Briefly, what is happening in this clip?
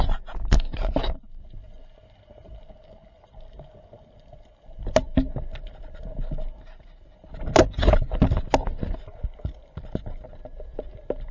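Muffled underwater sound from a spearfisher's diving camera: water sloshing and splashing.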